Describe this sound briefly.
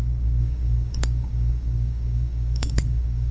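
Computer mouse buttons clicking: scattered single clicks and one quick double click, over a steady low hum.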